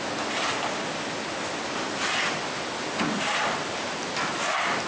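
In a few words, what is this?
adhesive spreader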